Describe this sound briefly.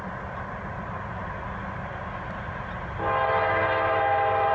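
CSX diesel freight locomotive's air horn sounding two long blasts for the railroad crossing.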